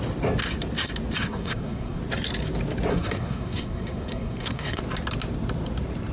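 Small Phillips screwdriver turning screws into a 2.5-inch solid-state drive through its metal drive bracket, with the bracket and drive handled in between. The result is scattered light metallic clicks and ticks, some in quick clusters.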